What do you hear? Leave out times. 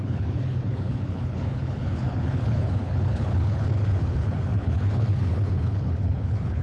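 Double-stack intermodal freight train's container well cars rolling past close by: a loud, steady rumble and rattle of steel wheels on the rails.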